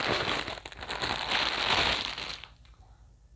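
Plastic packaging crinkling and rustling as it is handled and opened by hand, in irregular crackles that stop a little before two and a half seconds in.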